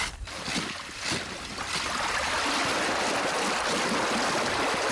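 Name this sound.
water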